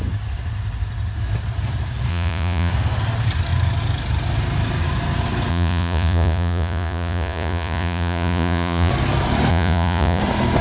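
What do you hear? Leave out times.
Side-by-side UTV engine running while driving on a paved road, a steady low drone heard from inside the cab.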